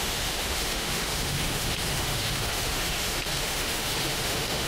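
Steady, soft rain with a fine patter of scattered drops, a recorded rain ambience running under a guided relaxation.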